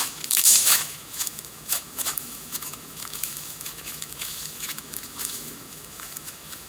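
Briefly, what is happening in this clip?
Pink store-bought slime being squeezed and pulled out of a plastic carrot-shaped container by hand: sticky crackling, popping and crinkling in scattered short bursts.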